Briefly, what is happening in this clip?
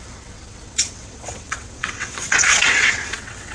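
Cats playing in a cardboard box: scattered light taps and scratches of paws and a coil-spring toy on the cardboard.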